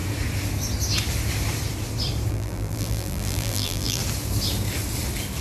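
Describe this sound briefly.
Small birds chirping in short, high calls several times over a steady low rumble of outdoor background noise.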